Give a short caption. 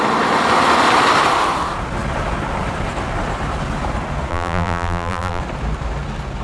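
Ford Capri 280 Brooklands' 2.8-litre V6 engine and tyres as the car drives round a banked test track.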